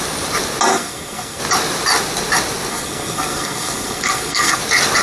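A utensil scraping and tapping against a frying pan as fried rice is stirred and its lumps broken up, in short irregular strokes, the loudest about a second in.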